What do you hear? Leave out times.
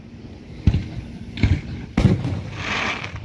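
Aerial firework shells bursting overhead.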